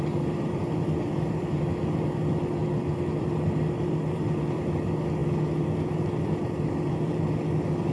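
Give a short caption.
Small 7.2-volt DC motor spinning the plastic fan of a homemade cardboard air conditioner, running at constant speed with a steady hum and whir of air.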